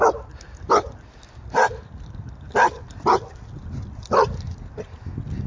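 A dog barking, six sharp barks at uneven gaps with a faint seventh about four and a half seconds in.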